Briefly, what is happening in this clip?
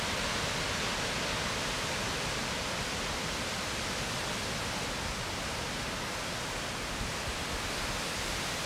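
Ocean surf: waves breaking and washing, a steady rushing noise with no distinct strokes.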